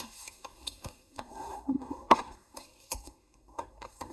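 Cardstock being handled and its fold lines creased with a bone folder on a paper trimmer: scattered light taps, clicks and paper rustles, with one sharper tap a bit over two seconds in.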